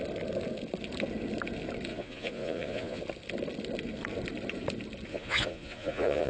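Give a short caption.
Underwater water noise picked up by a camera in a waterproof housing: muffled gurgling and sloshing.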